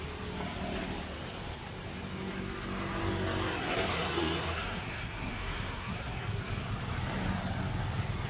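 Road traffic: a vehicle passes, swelling and fading about three to five seconds in, over a steady low rumble, with a steady hiss of beef patties sizzling on a flat-top griddle.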